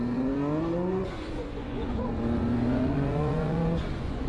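Nissan Skyline R33 GT-R's twin-turbo RB26 straight-six pulling hard under full throttle. The revs climb, fall at an upshift about a second in, climb again and fall at a second shift near the end.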